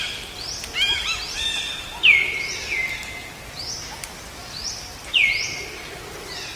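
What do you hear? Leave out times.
High-pitched animal calls, about a dozen short chirps, each sweeping quickly down in pitch, some holding briefly at the bottom.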